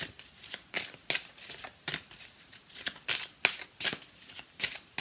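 A deck of oracle cards shuffled by hand: a faint run of short, irregular card flicks and snaps, about three a second.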